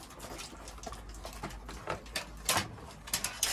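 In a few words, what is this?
deadening mat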